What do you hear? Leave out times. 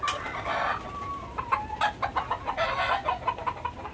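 Chickens.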